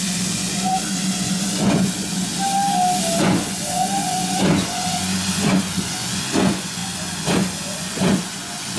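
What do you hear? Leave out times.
Steam exhaust beats of GWR Modified Hall 4-6-0 No. 6990, working hard.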